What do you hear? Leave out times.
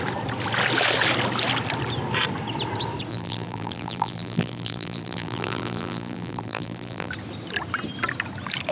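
Hooked northern pike thrashing at the surface right beside a kayak, water splashing and sloshing.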